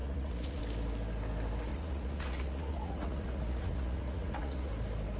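JCB backhoe loader's diesel engine running steadily under load while the backhoe arm digs and swings, with a few short knocks.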